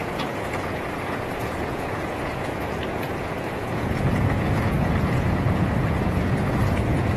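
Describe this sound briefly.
Storm wind blowing through trees, with rain falling.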